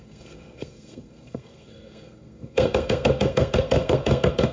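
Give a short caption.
Wooden spatula stirring batter in a mixing bowl. Two single knocks come early.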